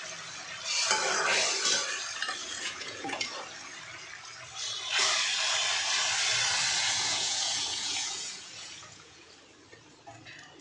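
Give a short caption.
Hot oil in an iron kadhai sizzling loudly as the wet ground masala goes in for the tempering.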